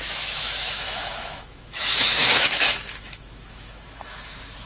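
Two rustling swishes of packaging being handled with gloved hands, the second shorter and louder, followed by a couple of faint ticks.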